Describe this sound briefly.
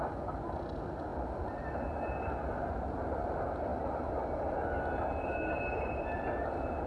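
EMD SD75I diesel locomotive with its 16-cylinder two-stroke engine, moving a string of freight cars through a yard, heard from a distance as a steady rumble of engine and rolling wheels. Faint thin high tones come and go over it.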